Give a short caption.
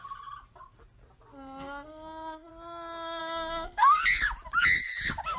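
A woman's voice and a pet hen perched on her shoulder.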